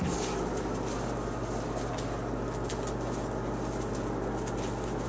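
A puppy's short yelp at the very start, dropping in pitch, followed by faint scratching and rustling of puppies moving about on wood shavings.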